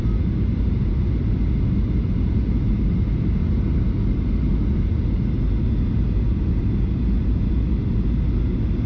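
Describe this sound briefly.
Jet airliner cabin noise during the approach with flaps extended: a loud, steady low rumble of engines and airflow, with a faint steady high whine over it.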